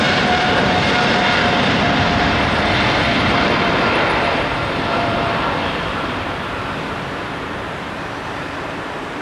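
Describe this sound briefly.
Boeing 777-200LR's two GE90 turbofans at takeoff power during the takeoff roll: a loud, steady jet rushing noise with high whining fan tones that slowly fall in pitch as the airliner passes.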